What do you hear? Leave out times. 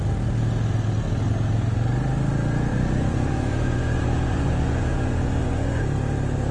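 ATV engine running while riding along a dirt trail, its pitch rising and falling with the throttle, over a steady rush of wind and tyre noise.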